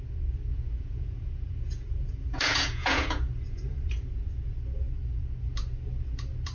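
Two quick snips of scissors cutting a strip of Bare Metal Foil, close together, then a few light clicks near the end.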